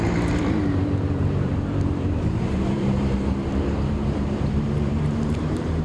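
Motor vehicle engine running over a low street-traffic rumble, its pitch dropping a little about half a second in and rising again around two and a half seconds in.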